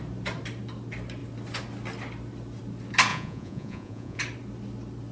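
Scattered light metallic clicks and taps, with one sharper click about three seconds in, as a small screwdriver depresses and works out the spring-tension pin on the spindle of a retractable banner stand's aluminium base.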